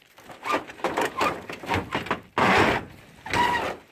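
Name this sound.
tarp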